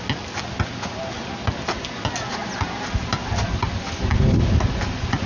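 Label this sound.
impacts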